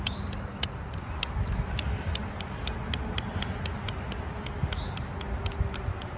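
Claw hammer tapping a metal tent stake into the ground: quick, light, sharp clinks at an even pace of about four a second.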